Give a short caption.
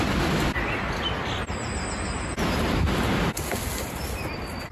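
Outdoor ambience.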